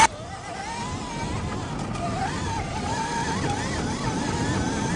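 BHR E-Race electric dirt bike under way: its electric motor and four-speed gearbox give a whine that wavers up and down in pitch with the throttle, over a steady rushing noise. At the very start a louder burst of the same whine cuts off abruptly.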